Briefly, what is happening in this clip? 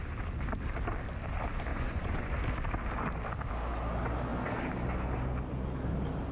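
Mountain bike riding fast down a bike-park trail: wind buffeting the microphone over the steady rush of tyres on the trail, with frequent knocks and rattles as the bike goes over bumps.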